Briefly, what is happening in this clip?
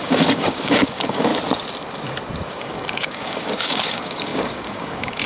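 Metal climbing hardware, carabiners and camming devices racked on a harness, clinking and jangling in irregular bursts as the climber handles and shifts his gear on the wall.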